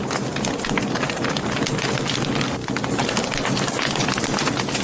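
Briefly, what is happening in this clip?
Wood logs burning in a fireplace, crackling with irregular sharp pops and snaps over a steady background hiss.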